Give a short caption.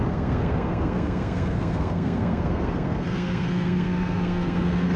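Snowmobile engine running at speed, a steady drone, with wind rushing over the microphone and track noise.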